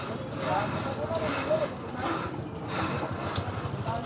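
Street ambience: a motor vehicle engine running, with people's voices in the background.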